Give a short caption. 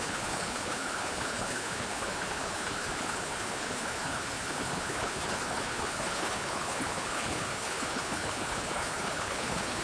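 Fast river water rushing over rocks in rapids, a steady, unbroken rush.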